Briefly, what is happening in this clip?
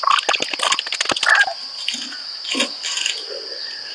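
Small wood cooking fire crackling with many irregular snaps and clicks while it is stoked and poked, over a steady high-pitched drone.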